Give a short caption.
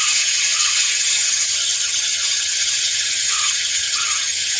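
Food frying in hot oil in a metal wok, sizzling steadily while it is stirred, with the spoon clinking and scraping against the pan now and then.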